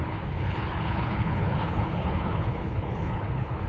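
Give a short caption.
Boeing 727-214F freighter's hushkitted Pratt & Whitney JT8D-17A jet engines at takeoff thrust as the aircraft rolls down the runway and lifts off.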